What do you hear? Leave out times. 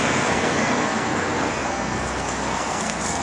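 Road traffic noise.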